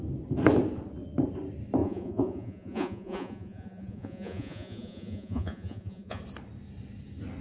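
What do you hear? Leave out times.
Wooden mallet striking a wood chisel, chopping waste out of a halving-joint notch in a block of wood held in a vise.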